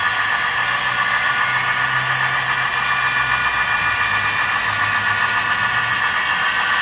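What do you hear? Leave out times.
Sound decoders in HO-scale model diesel locomotives playing a diesel engine's running sound through small speakers, a steady drone with little bass that grows louder as the moving locomotive comes closer.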